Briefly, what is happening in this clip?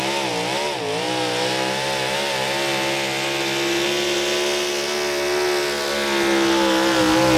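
Super stock 4x4 pulling truck's engine running at full power as it drags the weight sled.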